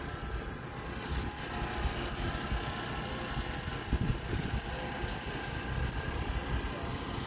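Steady mechanical hum of running machinery, with an uneven low rumble of wind on the microphone.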